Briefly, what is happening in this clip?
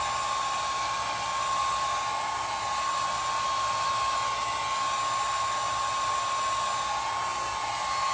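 A cheap little handheld hair dryer running steadily, a blowing rush with a steady whine from its motor.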